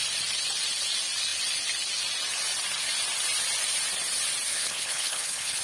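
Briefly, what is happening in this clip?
Wet ground masala paste dropped into hot oil in a steel kadhai, setting off a loud sizzle that slowly dies down as it is stirred.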